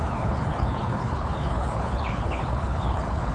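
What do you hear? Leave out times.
Steady outdoor background rumble and hiss, with soft rustling of green nettle stems being split and stripped by hand.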